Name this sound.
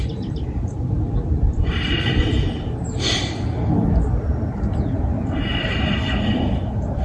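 breathing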